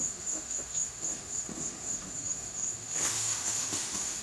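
Crickets chirping in a steady, pulsing high trill; about two and a half seconds in, a lit ground firework starts up with a loud spraying hiss over them.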